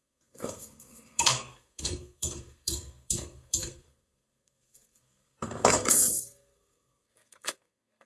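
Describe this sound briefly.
Metal clanking and knocking from a bench vise: its steel handle is swung and slid, a steel bar is clamped and shifted in the jaws, and hand tools are knocked against each other on the workbench.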